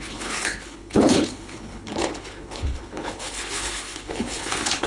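Cardboard flat-pack packaging being handled and lifted out of its box: rustling and scraping with a few knocks, the loudest a thump about a second in and a duller one about three seconds in.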